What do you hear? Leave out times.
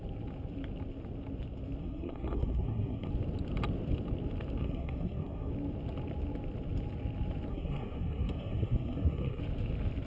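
Mountain bike descending a dirt trail, heard through an action camera's microphone: a steady rush of wind and tyre noise.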